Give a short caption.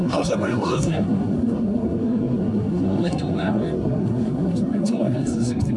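BMW M240i's B58 turbocharged straight-six heard from inside the cabin under way, its revs climbing and dropping several times as the car accelerates and eases off.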